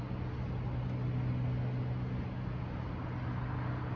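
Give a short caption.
A steady low mechanical hum, like an idling engine or machinery, over a constant background hiss of outdoor noise.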